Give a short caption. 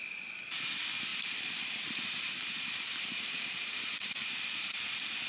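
Insects chirring steadily.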